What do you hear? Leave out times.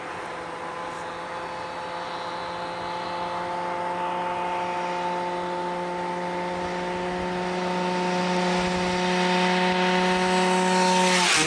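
Tuned 70cc two-stroke scooter engine (Minarelli horizontal block with Top Performances Trophy 70 cylinder and Technigas RS70 exhaust) running flat out at high, steady revs and growing louder as it approaches.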